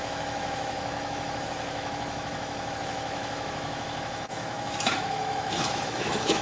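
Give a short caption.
John Deere 2038R compact tractor's three-cylinder diesel engine running under backhoe work.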